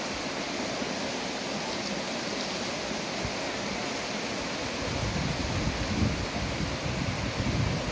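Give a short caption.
Steady rushing of hot-spring water running over the travertine terraces and along the pool channels.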